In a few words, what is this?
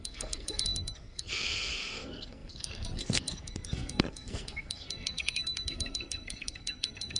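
fishing reel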